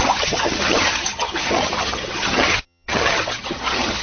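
Footsteps sloshing and splashing through shallow floodwater on a paved lane, an irregular watery noise with a brief dropout a little under three seconds in.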